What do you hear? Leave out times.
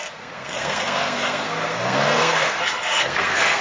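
Jeep Wrangler engine revving up and down in repeated pulls as it crawls over rocks and roots, with tyres grinding over loose rock and dirt as it passes close by.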